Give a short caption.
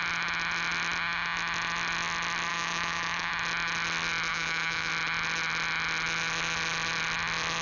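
Electric motor and spinning propeller of a Flyzone Cessna 182 RC model plane in flight, a steady hum with a higher whine that rises and falls slightly now and then, heard from a camera on the plane with air rushing past.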